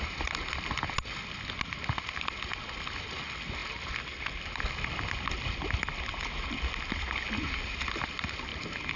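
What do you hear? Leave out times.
Fast-flowing floodwater rushing, sloshing and gurgling right at the camera, which sits at the water's surface, with dense sharp ticks of water and rain drops striking the camera housing. The rush of water swells louder several times.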